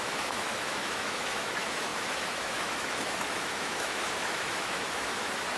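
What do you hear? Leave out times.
Steady rush of flowing stream water.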